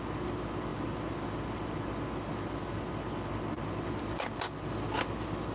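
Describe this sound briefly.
Steady low room hum.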